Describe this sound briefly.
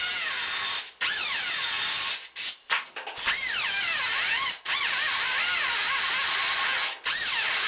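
Small abrasive cut-off wheel cutting the sheet steel of a truck's door pillar and kick panel: a high whine that sags in pitch as the wheel bites into the metal and climbs again as it eases off. It stops for a moment many times between passes.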